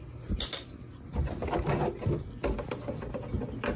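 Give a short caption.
Handling noise from a thin plastic RC car body shell being lifted off and turned over by hand.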